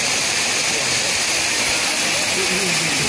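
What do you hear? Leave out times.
Steady rushing hiss of water falling from a cliffside waterfall.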